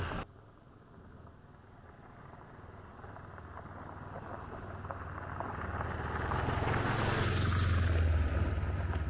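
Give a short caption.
Honda CB500X parallel-twin engine running on a ride, with a steady low drone.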